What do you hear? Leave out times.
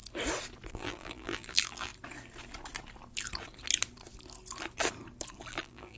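Close-miked chewing with many irregular, crisp crunches: a person eating pickled sushi ginger and sushi.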